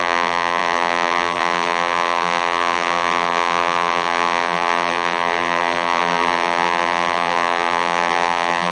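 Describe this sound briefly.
Steady, unchanging din of an indoor karting hall while rental karts run laps. No single engine or passing kart stands out.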